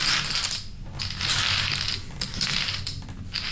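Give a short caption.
Poker chips being handled at a card table: two sharp clicks.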